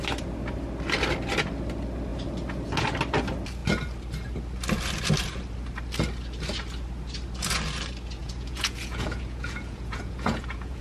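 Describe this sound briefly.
Kitchen prep handling: rustling of shredded lettuce and cabbage and their packaging, with light clinks and taps of dishes and utensils, over a steady low hum.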